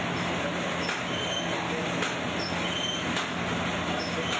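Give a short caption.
Paper bag making machine running steadily: a dense mechanical clatter over a low hum.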